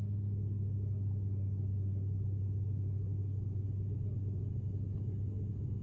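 ATR 72-600 turboprop's engines and six-bladed propellers heard from inside the cabin: a loud, steady low drone with a deep hum over rumbling noise.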